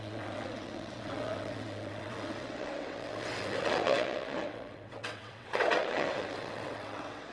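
Several skateboards rolling on smooth concrete, with loud board clatter about halfway through and again near the end.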